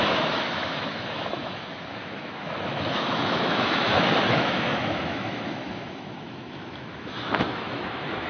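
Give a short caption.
Small sea waves washing in at the shoreline.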